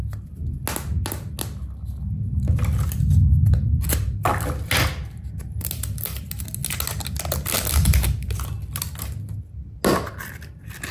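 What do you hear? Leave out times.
Plastic candy and toy wrappers crinkling and tearing as they are handled and opened, with small clicks and taps of hard plastic toy parts and egg shells. The sound is irregular.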